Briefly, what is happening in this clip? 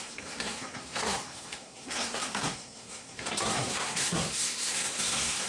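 Plastic carrier bags and food packaging rustling and crinkling as groceries are unpacked.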